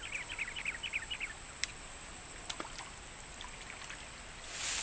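Steady high-pitched insect drone over a creekside swamp, with a rapid run of short bird chirps in the first second and a half and a few faint clicks. Near the end a noisy splashing rush as a small snakehead hits the frog lure on the surface.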